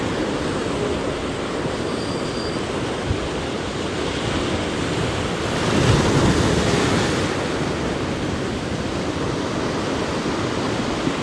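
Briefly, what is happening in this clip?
Sea surf washing steadily on the shore.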